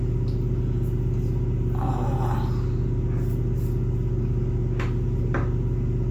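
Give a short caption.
A few short scrapes of a Mühle R41 double-edge safety razor cutting lathered stubble, over a steady low hum.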